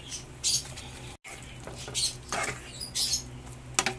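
Ground-meat tomato spaghetti sauce with cream on top, simmering in a nonstick pan: short, irregular sizzling spits over a steady low hum, with a couple of light clicks near the end.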